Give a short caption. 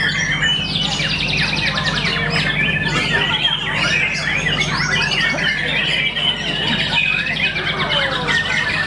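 White-rumped shama (murai batu) singing a long, unbroken run of fast, varied whistles, chirps and trills, over a steady low hum.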